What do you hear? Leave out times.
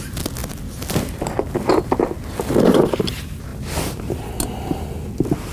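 Rustling, scraping and small clicks of gloved hands fitting a hose clamp onto the rubber hose at a dishwasher's water inlet valve.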